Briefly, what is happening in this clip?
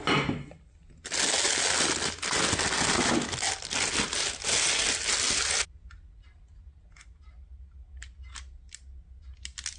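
Clear plastic piping bag crinkling and rustling as buttercream is scraped into it with a spatula.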